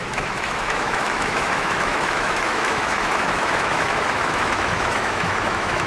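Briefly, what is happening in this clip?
A large theatre audience applauding: many hands clapping.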